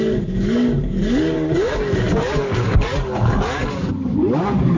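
Lamborghini Aventador V12 engine being revved in repeated blips, its pitch rising and falling with each one; about four seconds in, the sound switches to a second Aventador revving.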